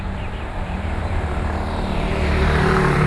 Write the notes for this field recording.
walking in the Street, Construction Sound, Birds sound, Traffic Sound, Environmental sounds, Please turn up the volume, Binaural recordings, Zoom H4n+ Soundman OKM II